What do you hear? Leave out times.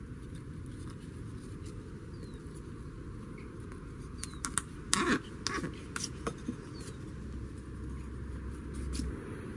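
Hand edge tools cutting wood: a chisel paring, and a small blade shaving a thin spindle, heard as a run of scraping strokes and sharp clicks.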